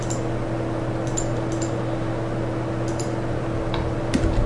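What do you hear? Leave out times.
Computer mouse clicking: about six sharp, scattered clicks over a faint steady low hum.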